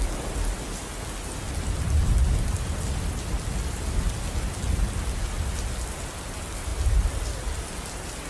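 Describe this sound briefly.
Heavy rain with repeated rolls of thunder.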